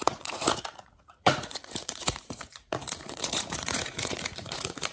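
Hands opening a small cardboard Tomica die-cast toy box and unpacking the car: rustling and crinkling of packaging, with a brief pause about a second in and sharp restarts after it.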